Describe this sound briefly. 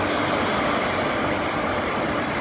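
A freight train hauled by three coupled WAG-5 electric locomotives running past, with a dense rumble of steel wheels on the rails under a steady hum. It grows slightly quieter as the locomotives move off and the wagons roll by.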